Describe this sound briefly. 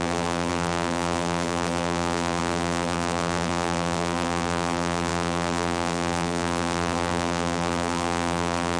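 Standby diesel generator set running steadily during a power outage, a loud, even engine noise with a low hum.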